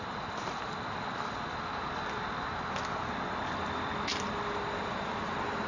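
Steady hum of distant road traffic, with a thin, steady high whine over it and a single sharp click about four seconds in.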